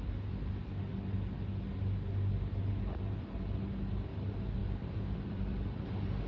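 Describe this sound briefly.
Steady low hum with a constant drone and an even rumbling noise beneath it, unchanging throughout.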